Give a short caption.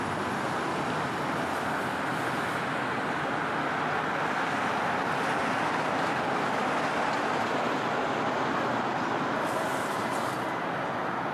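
Road traffic at an intersection: a small school bus and cars drive past, with engines and tyre noise.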